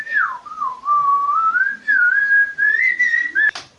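A person whistling a wavering tune, dipping in pitch about a second in and rising again. The tune breaks off with a sharp click near the end.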